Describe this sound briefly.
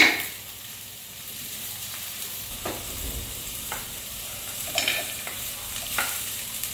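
Onions frying and sizzling in a pot while a wooden spatula stirs them, knocking and scraping against the pot.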